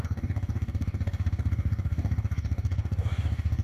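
ATV engine idling steadily, with an even, rapid low pulse.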